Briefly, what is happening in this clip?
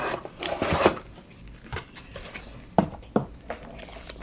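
Crinkling and rustling of clear plastic parts bags and a paper instruction sheet being handled, with bags torn open.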